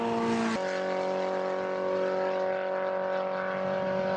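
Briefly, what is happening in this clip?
Midget 1400 race car engines running at high, steady revs.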